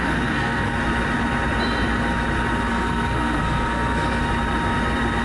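Rotary friction welding machine running, a spinning steel part pressed against a fixed one until the joint glows red hot: a steady mechanical hum with a few held whining tones over a hiss.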